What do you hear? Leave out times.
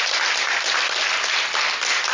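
Congregation applauding, with many hands clapping.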